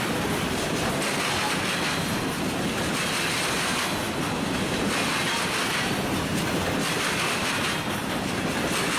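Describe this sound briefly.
Freight train of covered hopper cars rolling past: a steady rumble of steel wheels on the rails.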